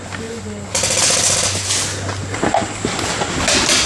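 Airsoft rifle firing a short full-auto burst about a second in, a fast mechanical rattle of roughly twenty shots a second lasting under a second. It is followed near the end by a few separate sharp snaps of single shots.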